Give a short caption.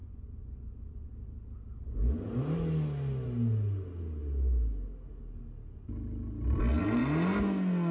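Abarth 595 Turismo's 1.4 T-Jet turbocharged four-cylinder: a few clicks and key rattles.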